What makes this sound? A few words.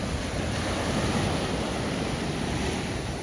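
ocean waves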